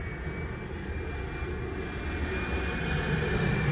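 Twin-engine jet airliner on approach with its landing gear down, its engines growing steadily louder as it comes in low overhead: a deep rumble and rushing noise with a thin high whine on top.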